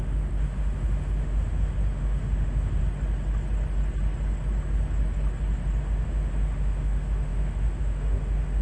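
Steady low rumble of vehicle noise at a snowbound highway pileup, heavy in the bass with a constant hiss over it.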